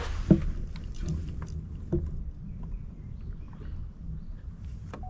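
Knocks and clicks of handling on a fishing kayak over a steady low rumble, with a brief two-note tone near the end.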